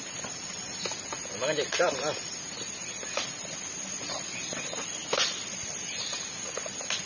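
Steady, high-pitched chorus of forest insects, unbroken throughout. A few sharp clicks or knocks break through it, the loudest about five and a half seconds in.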